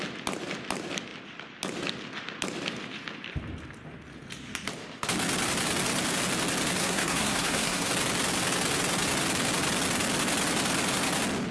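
Scattered gunfire, single shots and short bursts, then about five seconds in a heavy gun mounted on a pickup truck opens up in one long, unbroken burst of automatic fire lasting about six and a half seconds, which stops sharply just before the end.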